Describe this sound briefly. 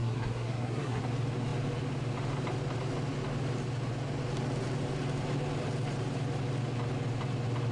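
Large farm machine's diesel engine running steadily during maize harvesting, a loud, continuous low drone.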